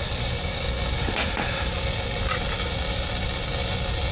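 Light metal clicks as the steel treadle and enclosure of a wah pedal are handled: two sharp clicks close together about one and a half seconds in, then a fainter one about a second later, over a steady background hiss.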